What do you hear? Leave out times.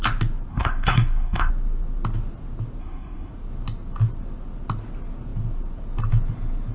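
Computer mouse and keyboard clicking: about a dozen sharp clicks at uneven spacing while node connections are made in 3D software.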